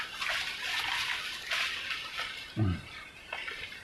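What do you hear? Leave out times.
Handling noise from a fishing rod and reel.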